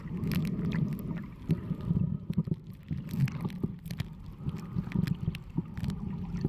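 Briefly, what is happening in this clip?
Muffled underwater rumble and gurgling of moving seawater picked up by a smartphone's microphone while submerged, uneven and full of small knocks and bumps.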